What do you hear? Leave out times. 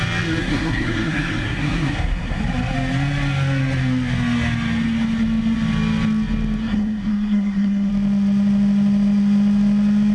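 Suzuki sport bike's engine running hard at speed, heard from on the bike.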